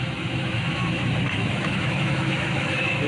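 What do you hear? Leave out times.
Steady background hum of running motor vehicles mixed with indistinct voices, with a few faint metal clicks from hand tools on engine parts.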